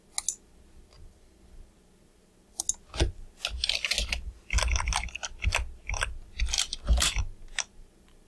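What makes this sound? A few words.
computer keyboard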